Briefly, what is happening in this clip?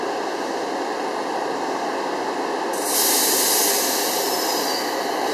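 Metro-North M8 electric multiple-unit train moving along the platform, a steady rush of wheels and running gear.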